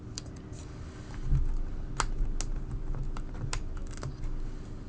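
Scattered light clicks and taps of paper die-cut pieces being handled and pressed down on a craft table, with a soft thump about one and a half seconds in.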